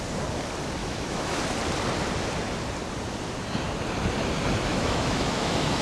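Ocean surf breaking and washing up the beach, a steady rush of water that swells a little near the end.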